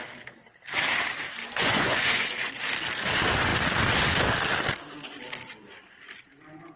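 A thin plastic bag crinkling and rustling hard right against the microphone, in loud crackly bursts that die away about four and a half seconds in to faint rustles.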